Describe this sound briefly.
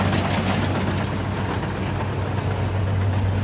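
Rice combine harvester's engine running at a steady speed with a low, even hum under a rushing noise.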